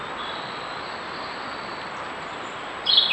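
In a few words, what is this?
songbird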